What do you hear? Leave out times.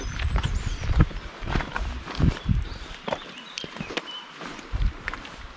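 Footsteps walking along a dirt forest path, heard close as an irregular run of low thuds and knocks.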